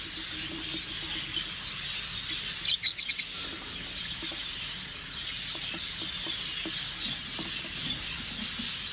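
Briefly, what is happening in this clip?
Many budgerigars chattering and chirping together in a continuous, dense warble, with a few sharper, louder sounds standing out now and then.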